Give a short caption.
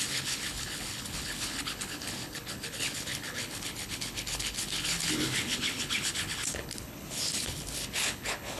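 A Distress ink pad rubbed over crinkled tissue paper glued to a canvas.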